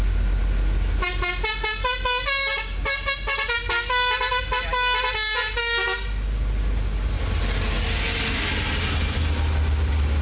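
Basuri multi-tone 'telolet' horn playing a tune of stepped notes, starting about a second in and lasting about five seconds, over the steady low rumble of the truck's engine heard from inside the cab.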